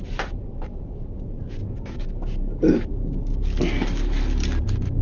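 Light clicks and rattles of a toy pellet gun and loose metal pellets being handled, with a louder knock about three seconds in.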